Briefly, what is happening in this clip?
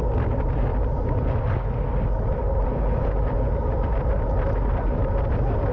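Steady loud wind roar buffeting a bike-mounted camera's microphone at speed on a road-bike descent, with the hum of tyres on smooth asphalt underneath.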